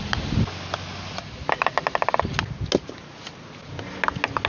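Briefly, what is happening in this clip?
Mini-golf putters striking balls: scattered sharp single clicks.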